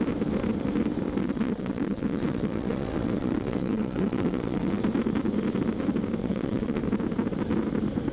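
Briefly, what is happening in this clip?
Motorcycle riding at speed, engine and wind rush on the microphone.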